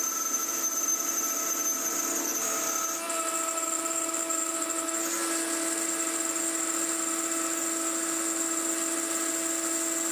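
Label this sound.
CNC router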